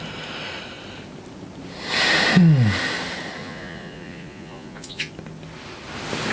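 A man yawning: a long breathy rush of air that ends, about two and a half seconds in, in a short groan falling in pitch.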